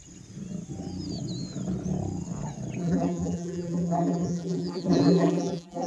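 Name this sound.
lion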